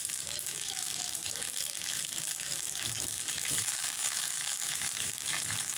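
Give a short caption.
Rasam tempering frying in hot oil in a pot.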